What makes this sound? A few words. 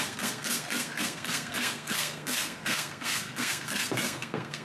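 spray bottle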